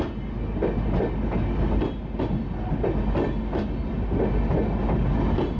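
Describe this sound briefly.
Express train coaches passing close by at speed, their wheels clattering rapidly over the rail joints in a continuous clickety-clack over a low rumble.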